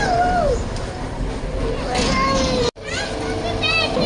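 High-pitched children's voices calling out in short, sliding tones over a steady background hum. The sound cuts out for an instant about three seconds in.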